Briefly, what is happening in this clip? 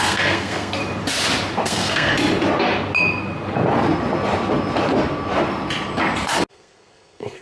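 Glass champagne bottles knocking and clinking against one another and the metal rail of a rotating accumulation table on a bottling line, with a continuous mechanical rattle and a few brief bright glass pings.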